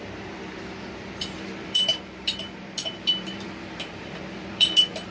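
A spoon tapping and clinking against a glass jar while freshly ground coffee is spooned into it. There are about ten light, irregular clinks, starting about a second in, over a faint steady hum.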